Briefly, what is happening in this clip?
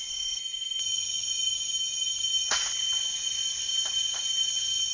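Chorus of tropical forest insects calling steadily, several high-pitched tones layered together. A few sharp clicks and knocks sound now and then over it.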